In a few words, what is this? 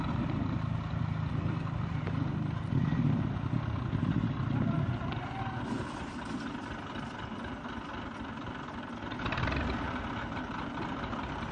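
tractor engine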